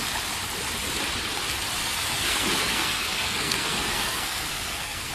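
Small waves washing on a pebbly beach, a steady rushing noise that swells a little about halfway through.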